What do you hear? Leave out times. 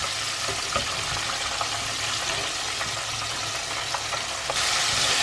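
Battered chicken deep-frying in hot oil in a pot.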